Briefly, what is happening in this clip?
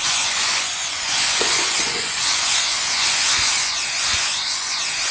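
Aerosol spray-paint cans hissing almost continuously, the hiss swelling and easing.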